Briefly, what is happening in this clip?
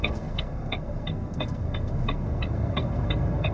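Lorry cab interior.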